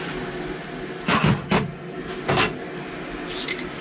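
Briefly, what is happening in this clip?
Metal clinks and knocks of a wrench and diesel injector parts being handled while the injector adjuster nut caps are tightened.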